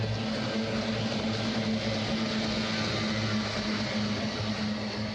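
Pack of kyotei racing boats with two-stroke outboard engines running flat out as they race past through the turn. A steady, loud drone swells around the middle and eases near the end as the boats pull away.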